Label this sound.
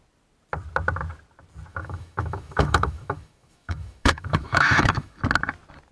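kayak hull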